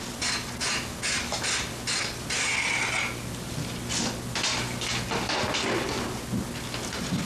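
Knife shaving a black ash basket splint drawn over a leather knee pad: a run of short, dry scraping strokes at an uneven pace, with one longer stroke about two seconds in.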